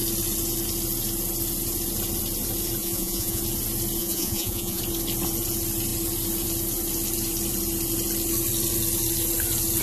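Bathroom sink tap running steadily, with a low steady hum under the flow.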